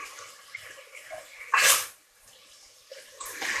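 Diced bacon frying faintly in a cast iron casserole dish as it is stirred, with one short hissing burst about two seconds in.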